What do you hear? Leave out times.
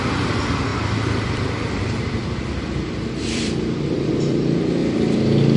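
Road traffic passing close by.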